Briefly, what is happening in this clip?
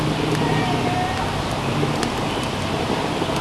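Wood fire crackling in a rocket stove's firebox.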